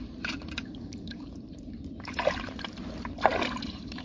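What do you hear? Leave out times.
Hands sloshing and splashing in a shallow muddy pool while picking out snails, with water dripping from the hands. The splashes come in short scattered bursts.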